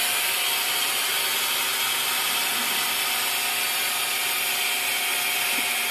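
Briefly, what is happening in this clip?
Okuma 2SP-150HM twin-spindle CNC lathe powered up and idling, giving a steady hum with a constant whine and a hiss.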